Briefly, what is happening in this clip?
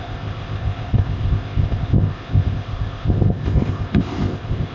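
Small electric boat motor running with a steady hum, while wind gusts buffet the microphone.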